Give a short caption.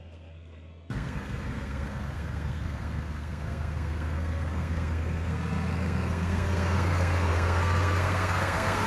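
Heavy diesel engines of earthmoving machinery running, the engine note rising and falling as they work under load.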